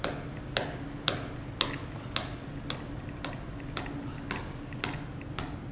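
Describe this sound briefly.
Short sledgehammer tapping a steel anchor bolt into a drilled hole in concrete, driving it home during anchor installation.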